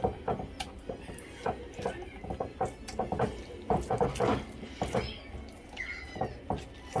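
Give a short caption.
Hands mixing and turning raw chicken pieces with spices in a clay tagine: wet squelches and slaps with irregular knocks of the meat against the earthenware.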